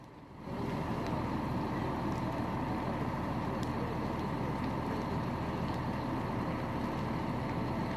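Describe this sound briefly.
Fire engine's diesel engine running steadily, a loud drone with a constant hum.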